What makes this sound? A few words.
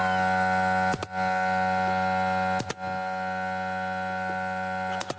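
nail gun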